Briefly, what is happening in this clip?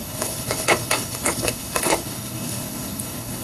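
Safety pin point tapping and picking at corrosion pinholes in an aluminum jon boat hull.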